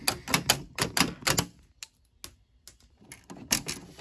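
Rapid sharp metallic taps, about five a second for the first second and a half, then scattered lighter clicks and another short run near the end: a tool striking a knockout in the underside of a steel breaker panel enclosure to break it out.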